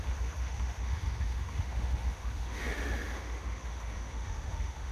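Shallow river water running steadily, with a low rumble underneath and a short hiss about three seconds in.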